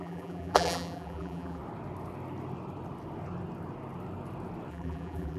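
Sugar syrup simmering in an aluminium kadai at one-string consistency, a steady bubbling, with one sharp metallic clink about half a second in as a steel spoon knocks against the pan.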